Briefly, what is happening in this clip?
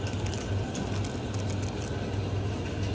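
Steady low machine hum of a convenience store's open refrigerated display case, with a few light clicks as plastic-packed rice balls and a bento box are picked up.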